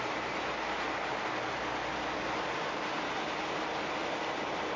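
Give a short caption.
Sportfishing boat under way: its engines drone steadily under the rush of wake water and wind, a constant loud noise.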